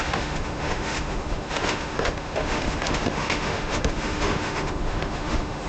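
Dog moving about with a camera strapped to its body: irregular light taps and scuffs of paws on concrete and rustling against the camera, over a steady low rumble.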